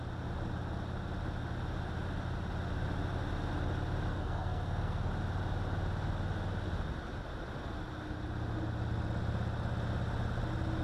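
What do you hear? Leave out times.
Yamaha Roadliner's V-twin engine accelerating through three upshifts: its note climbs in each gear and drops at each shift.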